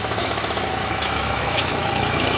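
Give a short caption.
Street traffic.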